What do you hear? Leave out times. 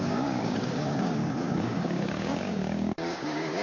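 Enduro dirt bikes racing past one after another on a forest dirt track, their engines revving up and down in pitch through the corners and gear changes.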